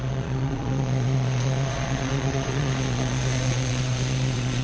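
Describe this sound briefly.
Engine of a stand-on zero-turn lawn mower running steadily under mowing load, its hum swelling and fading a few times as the mower moves across the lawn.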